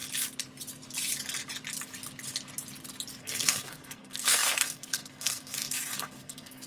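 Foil wrapper of a jumbo pack of baseball cards being torn open and crumpled by hand, crinkling in irregular bursts, loudest about four and a half seconds in.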